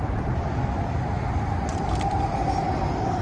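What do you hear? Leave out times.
Steady low rumble of a moving vehicle.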